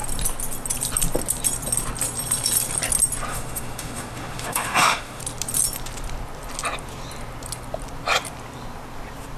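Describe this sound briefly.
Squeaky dog toy squeaking a few times, short and sharp, as two dogs tug and chew on it.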